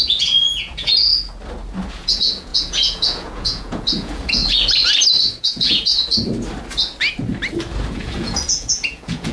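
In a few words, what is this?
songbird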